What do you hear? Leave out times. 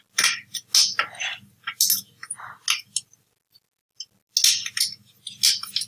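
Hard plastic clicks, taps and short scrapes from handling the Gtech AirRam's mesh filter cover while small pads are pushed into its slots. The clicks come irregularly throughout.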